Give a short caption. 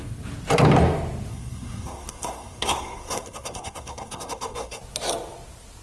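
Hand work with metal tools on an old steel lamp joint clamped in a vise.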